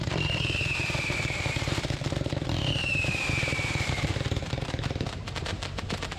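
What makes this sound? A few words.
fireworks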